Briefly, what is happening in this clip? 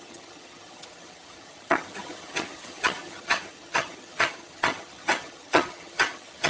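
Kitchen knife chopping fresh dill on a wooden cutting board.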